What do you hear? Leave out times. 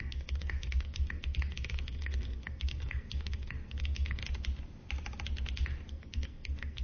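Typing on a Lyn Whale TKL mechanical keyboard fitted with lubed, filmed Cherry MX Black linear switches, a POM half plate and ABS keycaps. A fast, continuous clatter of keystrokes breaks off in a few brief pauses.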